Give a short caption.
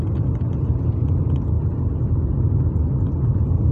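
Steady low rumble of a car's engine and tyres on a wet road, heard from inside the moving car's cabin.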